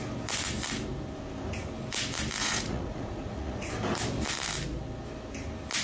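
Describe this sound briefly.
Flux-core wire-feed welder spot-welding a small hole in steel car sheet metal shut.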